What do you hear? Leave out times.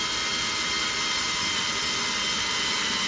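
DeWalt Atomic cordless drill with a 1/4-inch bit running at steady speed, drilling a hole through a fabric ball cap. A click.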